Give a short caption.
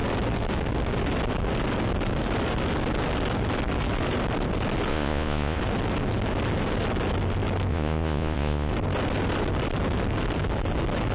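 BMW R1200GS boxer-twin engine running steadily at cruising speed on a dirt road, loud, with heavy wind buffeting on the camera microphone.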